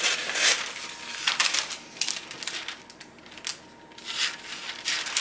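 Kitchen shears snipping through a sheet of parchment paper, with crisp crinkling as the paper is lifted and handled. The snips come in runs in the first half and again near the end, with a quieter stretch in between.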